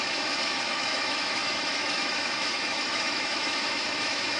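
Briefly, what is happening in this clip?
GE U18C (Indonesian class CC201) diesel-electric locomotive standing at idle: a steady engine hum with a high whine above it, unchanging throughout.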